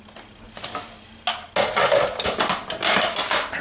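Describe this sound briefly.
Hard plastic clicking and clattering of a food processor's lid, bowl and pusher being handled and locked into place.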